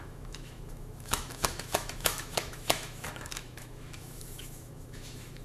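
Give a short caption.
A deck of tarot cards being shuffled by hand.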